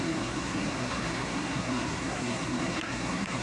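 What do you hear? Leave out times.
A knife slicing a tomato against a plate, with a few sharp clicks over a steady background noise.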